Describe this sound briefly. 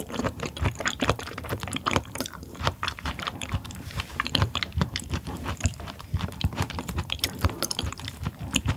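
Close-up wet chewing of raw tuna sashimi: a dense, continuous run of small smacking mouth clicks.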